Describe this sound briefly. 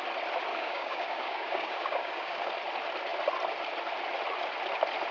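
Small, partly frozen stream trickling and gurgling over rocks under ice, a steady babble with small splashes here and there.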